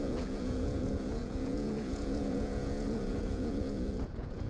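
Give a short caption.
KTM 300 two-stroke dirt bike engine riding a trail.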